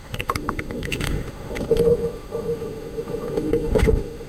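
Water sloshing and gurgling around a camera held at the surface by a swimmer, with scattered clicks and two sharp knocks near the end.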